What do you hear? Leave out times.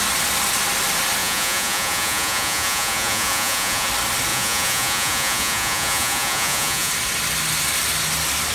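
Standing GWR Castle class 4-6-0 steam locomotive blowing off steam in a steady hiss, with a low engine hum beneath.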